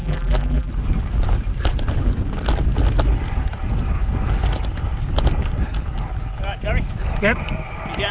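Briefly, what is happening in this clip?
Mountain bike ridden over rough singletrack: wind buffets the microphone over a steady tyre rumble, with frequent knocks and rattles from the bike as it hits bumps.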